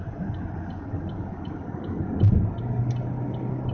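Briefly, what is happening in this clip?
Road noise inside a car moving at highway speed: a steady low rumble of engine and tyres.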